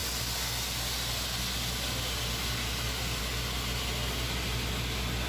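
Borewell drilling rig running, a steady engine drone under a loud rushing hiss of compressed air blowing water out of the borehole: the bore has struck groundwater.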